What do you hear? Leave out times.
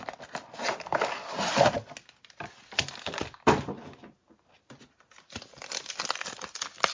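Crinkling and tearing of a trading-card blaster box and its plastic-wrapped card packs as they are opened by hand, in irregular bursts with two short pauses.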